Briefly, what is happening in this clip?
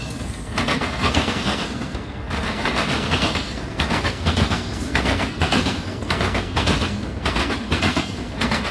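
Double-stack intermodal container well cars rolling by with a steady heavy rumble, their steel wheels banging and clacking rapidly over the rail joints.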